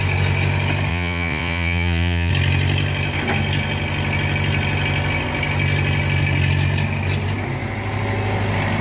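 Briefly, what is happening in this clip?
Excavator's diesel engine running, its note stepping up and down as the hydraulics take load while the bucket digs and lifts sand.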